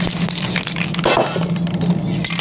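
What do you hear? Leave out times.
Aerosol spray-paint can hissing in short sprays.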